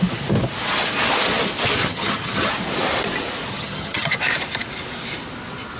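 Rustling and rubbing, with several sharp clicks spread through it.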